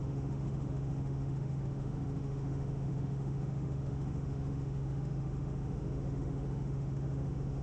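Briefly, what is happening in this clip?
Helicopter in steady flight: an unchanging drone of engine and rotor noise with a strong low hum.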